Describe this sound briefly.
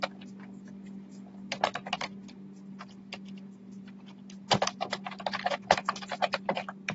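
Typing on a computer keyboard: quick runs of keystrokes broken by short pauses, over a faint steady low hum.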